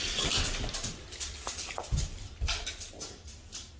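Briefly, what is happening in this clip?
Soft rustling and handling of a fabric-wrapped plush toy being unrolled from its blanket.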